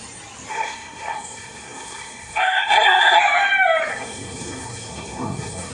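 A single loud, high-pitched animal call about a second and a half long, starting a little past halfway through. Its pitch wavers, then drops at the end.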